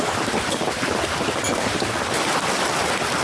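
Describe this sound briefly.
Steady rain falling on a camping shelter, with many close drops tapping.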